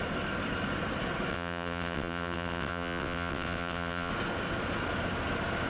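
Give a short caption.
Tugboat diesel engine running steadily under load alongside a large container ship, with a continuous high whine over the engine's drone.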